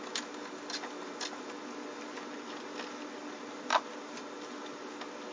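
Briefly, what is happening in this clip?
Scattered light clicks and snips of pliers and copper wires being twisted and handled as wire nuts are tightened on a water heater's power connections, over a faint steady hum.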